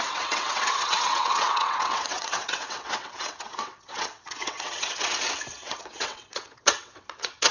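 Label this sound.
toy bulldozer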